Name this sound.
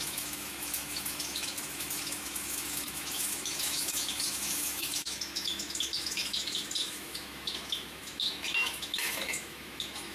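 deep frying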